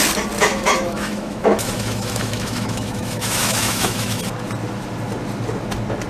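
Plastic bag crinkling and rustling as gloved hands pull out and handle stacks of sliced pork belly, with one sharp knock about one and a half seconds in. A low steady hum runs underneath.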